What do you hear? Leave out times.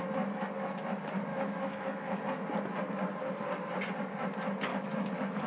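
Homemade trommel soil sifter running: a 12-volt DC motor directly turning the barrel drum, with a steady hum and the continuous rattle of soil and rocks tumbling in the screen.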